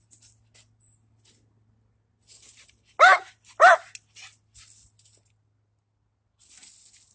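Small dog barking twice in quick succession, two short, sharp barks about two-thirds of a second apart.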